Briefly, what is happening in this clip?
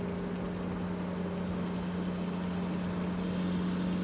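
Truck engine idling with a steady low hum.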